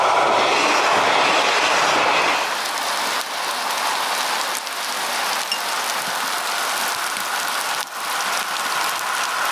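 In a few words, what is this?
diesel railcar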